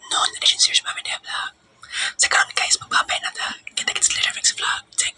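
A man speaking in a whisper, his words unclear, in short phrases with brief pauses.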